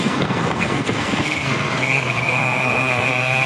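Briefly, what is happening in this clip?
Vortex ROK GP 125 cc two-stroke kart engine heard from the kart itself: held at high revs.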